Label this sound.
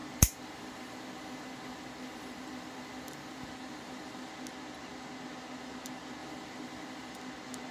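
wire snippers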